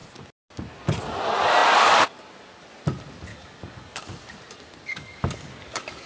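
Badminton rally: sharp racket hits on the shuttlecock and shoe thuds on the court. Arena crowd noise swells for about a second early on and then cuts off suddenly.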